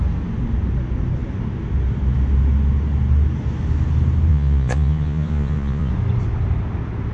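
Low, steady rumble of a motor vehicle running, with one sharp click about four and a half seconds in.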